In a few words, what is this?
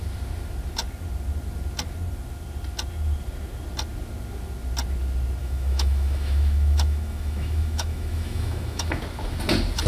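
clock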